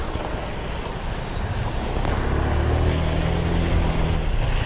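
Honda Click 125 scooter's single-cylinder engine running while riding, with wind rushing over the microphone; the engine tone steadies and grows a little louder from about two and a half seconds in. A single short click a little past one and a half seconds in.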